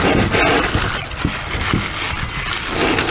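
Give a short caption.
Plastic wrapping crinkling and rustling as a plastic-bagged metal part is handled, with a few light knocks.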